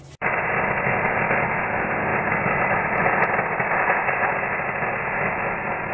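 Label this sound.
welder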